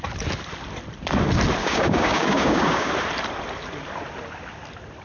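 A Texas Heeler dog jumps into a pond: a small splash right at the start, then a big splash about a second in and a rush of churning, sloshing water that fades over the next two seconds as he swims.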